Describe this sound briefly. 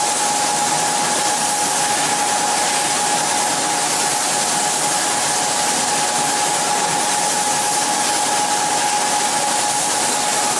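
Spray booth with automatic spray guns on a reciprocator atomising fluorocarbon paint: a steady hiss of air and spray with a constant whine running through it.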